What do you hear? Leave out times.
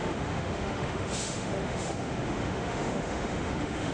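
Tractor-drawn fire department ladder truck moving off, first a loud, steady rumble of vehicle noise.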